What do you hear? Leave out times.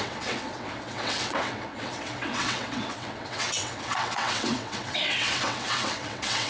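Eating by hand from a foil tray: the aluminium foil crinkles and rustles as chicken and rice are picked out. A few sharp metal clinks come from the spoon in the tray, with small mouth and finger-licking clicks in between.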